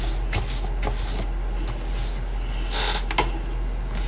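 Paintbrush strokes brushing water across watercolour paper, a soft rubbing swish, with a light tap about three and a half seconds in.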